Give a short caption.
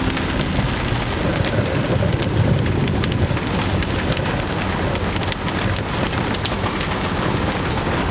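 Heavy thunderstorm rain beating steadily on the roof and windscreen of a large 4WD, heard from inside the cabin. It is a dense patter of many small impacts over a continuous low rumble.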